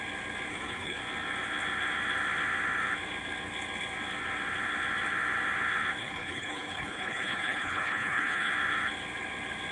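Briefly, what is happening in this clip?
Emergency Alert System Required Weekly Test data tones played through a TV speaker.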